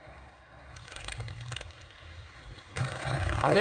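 Farm tractor engines running steadily under load as the tractors pull disc harrows, heard as a low hum. A louder rush of noise comes in abruptly about three seconds in, just before a shout.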